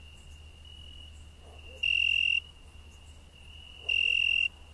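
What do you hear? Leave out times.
Crickets chirping: a steady high-pitched trill runs throughout.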